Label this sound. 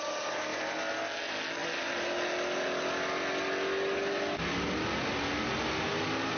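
race car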